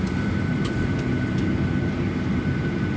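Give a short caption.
Cabin noise inside a Boeing 737-800 during pushback.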